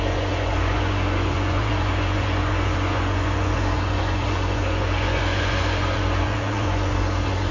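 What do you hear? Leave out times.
A steady low mechanical hum with a few constant tones under a faint hiss, even and unchanging throughout.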